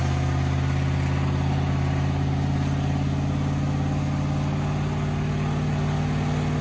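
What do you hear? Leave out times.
Motor vehicle engine running under way.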